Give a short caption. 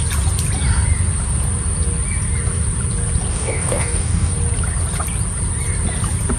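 Pond water sloshing and lapping around people wading waist-deep and moving a bamboo-framed scoop net through it, over a steady low rumble with a few scattered small ticks.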